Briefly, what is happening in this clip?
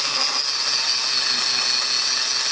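Electric angle grinder with an abrasive disc grinding a metal cleaver blade: a steady high whine with a grinding hiss, and sparks flying off the blade. A few times the motor's pitch sags under load and glides back up as the disc eases off the metal.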